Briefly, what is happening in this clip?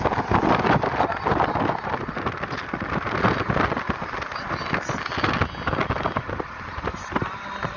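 Wind buffeting the microphone of a phone filming from a moving car, over road noise, rising and falling in uneven gusts.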